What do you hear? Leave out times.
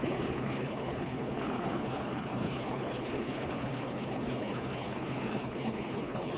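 Steady room noise in a lecture room: a low hum under an even rush, unchanging throughout.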